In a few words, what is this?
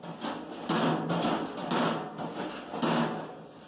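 metal feeder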